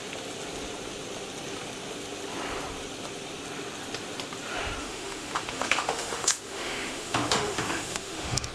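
Chopped champignons frying in a pan on the gas stove, a steady sizzle. Over it, a paper flour bag rustles and a plate knocks a few times near the end.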